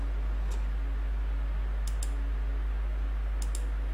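Computer mouse clicking about five times, two of them in quick pairs, over a steady low electrical hum.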